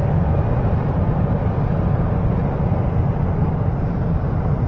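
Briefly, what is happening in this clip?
Steady low rumble of vehicles on the road, heard from inside a pickup's cab, with a Peterbilt 379 tanker truck running close alongside.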